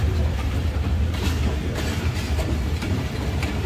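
Pakistan Railways passenger coaches rolling past close by: a steady heavy rumble with a few sharp wheel clacks over the rail joints.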